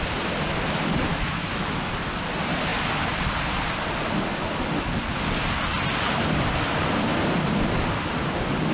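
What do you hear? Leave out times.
Small sea waves breaking and washing over a beach of pebbles and boulders.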